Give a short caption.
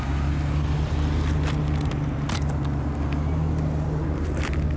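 Heavy diesel engine of earthmoving machinery running under changing load, its pitch dropping and later rising again.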